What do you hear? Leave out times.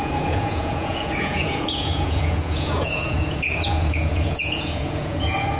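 Badminton hall sounds: many short, high squeaks of shoes on the court floor and occasional sharp racket strikes on shuttlecocks, over a steady low hum and faint voices echoing in the large hall.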